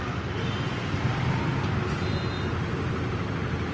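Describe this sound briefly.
Steady road traffic: car and scooter engines and tyre noise passing by.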